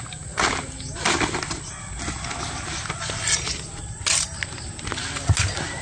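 Machete blade chopping into young green coconuts: four sharp chops with pauses between, plus a fainter stroke in between.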